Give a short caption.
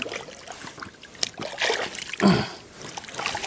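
A small creek trickling, with a few short splashes, scuffs and knocks of steps and handling on rock and grass.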